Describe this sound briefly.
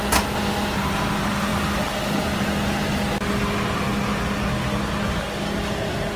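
Perodua Alza's engine idling, a steady mechanical hum.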